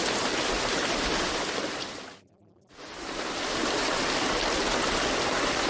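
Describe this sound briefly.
Steady recorded rain, a dense even hiss, used as the masking bed of a subliminal track.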